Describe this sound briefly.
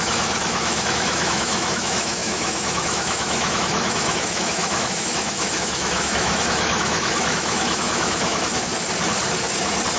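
Sawmill machinery running steadily: a loud, even machine din with an engine hum underneath, with no breaks or changes.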